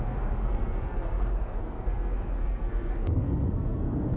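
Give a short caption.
Steady road and wind noise of a car on the move, heard from inside the cabin.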